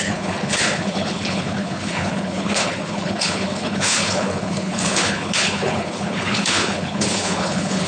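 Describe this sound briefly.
Plastic price-tag strips being pressed and snapped onto the front edges of sheet-steel supermarket shelves: a handful of sharp clicks and knocks of plastic on metal, over a steady low hum.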